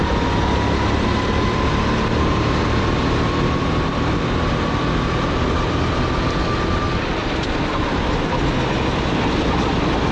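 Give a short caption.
Engine of a SODI GT5R rental kart, a 270cc single-cylinder four-stroke, running hard at racing speed as heard from on board.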